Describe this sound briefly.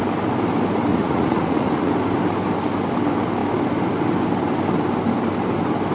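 Steady, even background noise with no voice in it: the room and recording hiss of a mosque's sound system during a silent moment of prayer.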